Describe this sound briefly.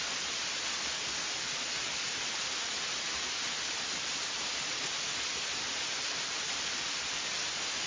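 Waterfall pouring over rock right beside the microphone: a steady, loud hissing rush of falling water.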